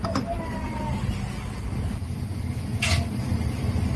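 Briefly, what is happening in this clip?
Steady low kitchen rumble.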